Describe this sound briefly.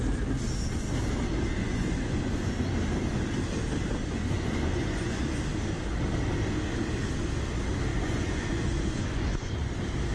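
Double-stack container freight train rolling past, a steady loud rumble with the clatter of wagon wheels over the rails.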